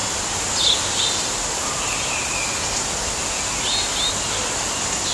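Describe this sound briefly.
Outdoor ambience.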